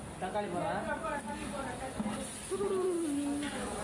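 People talking in the room, over a faint steady sizzle of onions and masala frying in a large pot as they are stirred.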